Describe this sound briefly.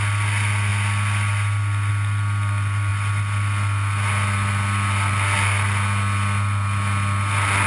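Electric motor and propeller of a Parkzone Bf 109 radio-control plane running at high throttle, heard from a camera on the airframe, with rushing air.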